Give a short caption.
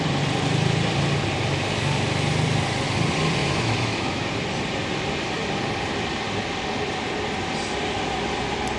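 A motor vehicle running, heard from inside it: a steady rumble with hiss.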